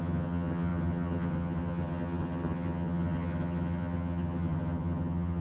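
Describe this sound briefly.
Diesel engines of crawler bulldozers, an old Komatsu among them, running steadily as they push dirt.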